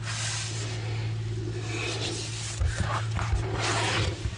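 A paperback coloring book being handled and slid across a wooden desk: soft paper rustling, with a few light knocks about three seconds in.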